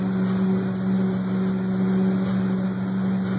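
Steady low electrical hum with a faint hiss underneath, unchanging throughout.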